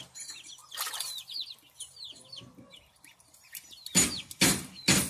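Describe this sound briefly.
Goslings peeping in short, high chirps.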